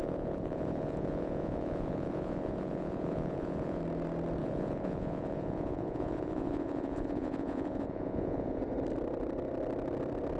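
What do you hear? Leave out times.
A vehicle's engine pulling along the highway over steady road noise.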